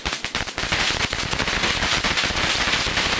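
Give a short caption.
Diwali firecrackers going off.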